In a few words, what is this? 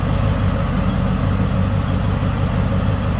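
car engine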